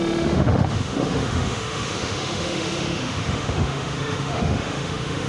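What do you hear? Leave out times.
Motor vehicle engine accelerating.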